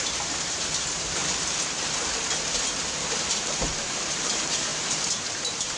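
Hail pelting down in a dense, steady hiss of impacts, with sharper individual cracks of stones striking, more frequent in the second half. A single dull thump about three and a half seconds in.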